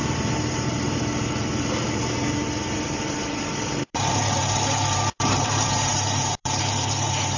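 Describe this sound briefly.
Straw baling machinery running.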